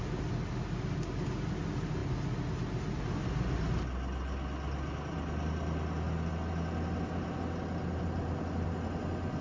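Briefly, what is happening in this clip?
Pickup truck's engine drone and road noise heard from inside the cab while driving on the highway. The engine's low hum steps to a different pitch several times.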